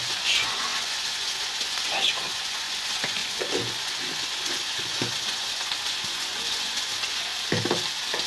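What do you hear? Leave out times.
Chopped onion, tomato and potato with turmeric and red chilli powder frying in oil in a steel pot: a steady sizzle, with a spoon clicking and scraping against the pot now and then.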